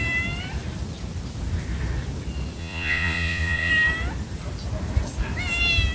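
Cat meowing three times, each meow drawn out for about a second: at the start, about three and a half seconds in, and again about five and a half seconds in.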